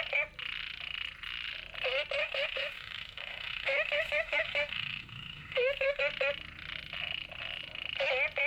綠屋民宿, Puli Township - ecological pool
Small ecological pool, All kinds of frogs chirping
Puli Township, Nantou County, Taiwan, 10 June 2015